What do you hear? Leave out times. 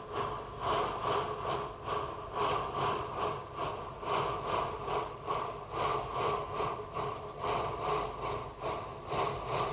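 Wood-fired narrow-gauge steam locomotive working hard up a grade.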